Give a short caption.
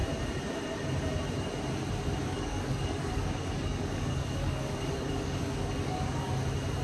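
Steady rumble and hum of workshop machinery.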